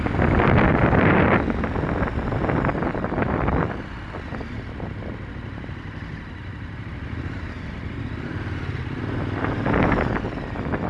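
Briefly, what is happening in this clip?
Motorcycle engine running at low speed in slow traffic. Several louder stretches of rushing wind noise on the microphone come and go.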